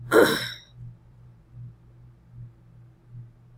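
A woman sighs once, a short breathy exhale about half a second in. After it there is only a faint low hum.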